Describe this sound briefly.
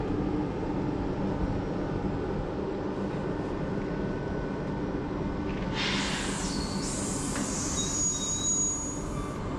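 SNCF BB 22200 electric locomotive moving slowly along the station track, with a steady hum throughout.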